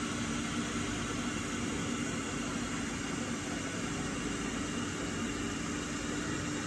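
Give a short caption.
Four-spindle CNC woodworking router and its dust extraction running: a steady machine hum with one constant mid-pitched tone and an even rush of air.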